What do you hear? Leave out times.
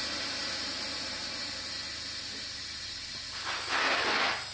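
Air hissing out of an air suspension seat's built-in air cushion through its release valve, starting abruptly and slowly fading.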